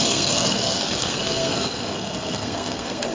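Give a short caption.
Fleischmann H0 model of a Prussian T3 steam locomotive and its coaches running on model track.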